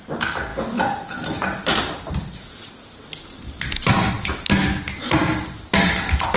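Live hand percussion by three performers: claps, slaps and taps. It starts as a few scattered hits, then from about three and a half seconds in becomes a fast, dense rhythm of sharp hits.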